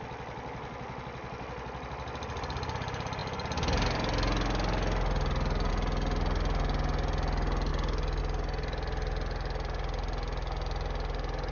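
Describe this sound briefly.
Small air-cooled boat engine running, first at a low, beating idle.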